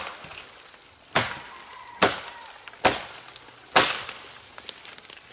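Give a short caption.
A machete chopping into thin tree trunks and branches.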